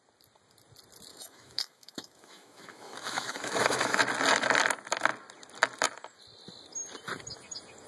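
Taurus Tracker 990 .22 LR revolver being reloaded: light metallic clicks and rattles of cartridges handled and fed into the open cylinder, with a longer rustling stretch in the middle as more rounds are fumbled out.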